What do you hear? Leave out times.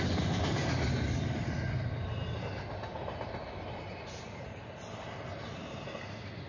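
Double-stack intermodal well cars rolling past.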